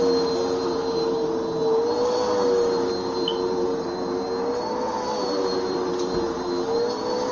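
Cylinder vacuum cleaner running steadily on a shaggy carpet, its motor whine lifting slightly in pitch and settling back every two to three seconds as the wand is worked.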